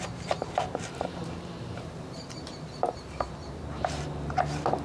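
Kitchen knife slicing a calabacita (Mexican squash) on a wooden cutting board: irregular sharp knocks of the blade hitting the board. They come in a few quick strokes about a second in, a single one around three seconds, and a run of several toward the end.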